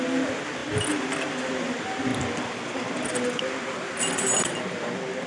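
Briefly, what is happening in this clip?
Metal clinking and jingling as a wooden door's handle and latch are worked.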